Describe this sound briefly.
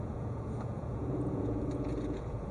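Car driving, heard from inside the cabin: a steady low rumble of engine and tyres.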